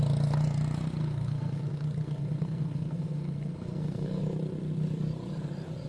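A small motorcycle engine running as it passes close by and rides away. The steady hum is loudest at the start and eases off gradually.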